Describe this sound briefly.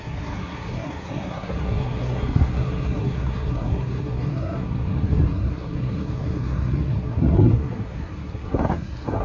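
Heavy yard equipment's diesel engine running steadily.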